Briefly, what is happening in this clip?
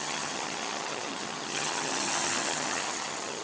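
Sea waves washing onto a stony beach.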